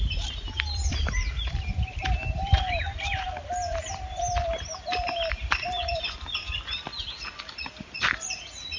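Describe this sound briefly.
Several birds chirping and calling over one another.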